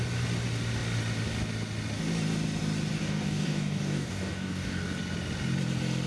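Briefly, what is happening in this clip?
Motorcycle engine running under way at about 3,000 to 5,000 rpm, its pitch rising and falling with the throttle and stepping abruptly several times, with wind noise rushing over it.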